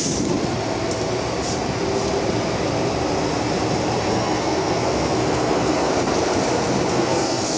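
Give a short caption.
MTR Island Line M-Train running at speed through a tunnel, heard from inside the car: a loud, steady rumble of wheels and running gear.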